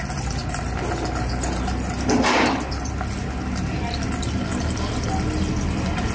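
TT oil trickling from a plastic jug through a metal funnel into a motorcycle engine's oil filler, filling the crankcase for an engine flush. Faint and steady, with one brief louder noise about two and a half seconds in.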